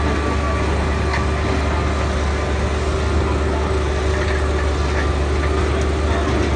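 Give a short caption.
ROPA sugar beet cleaner-loader running steadily, its diesel engine and conveyors droning as it loads beets into a truck.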